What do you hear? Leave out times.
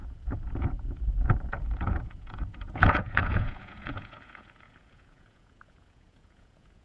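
Irregular knocks and rattles of a wire crab trap and its GoPro housing moving underwater, over a low rush of water against the camera.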